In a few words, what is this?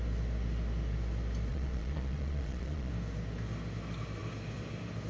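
hum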